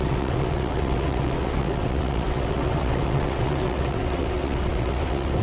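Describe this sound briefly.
Steady drone of a semi-truck's engine and tyres on a rain-soaked highway, heard from inside the cab, with a constant low hum under an even rush of road and spray noise.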